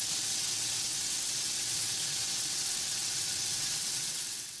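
Flood coolant spraying inside a CNC turning centre as it turns a large spinning part: a steady hiss with a faint steady machine tone beneath, dying down about four and a half seconds in.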